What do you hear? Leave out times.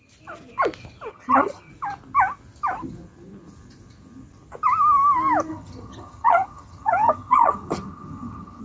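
Young dachshund puppies squeaking and whimpering: bouts of short, high cries that swoop up and down in pitch, broken by short quiet gaps.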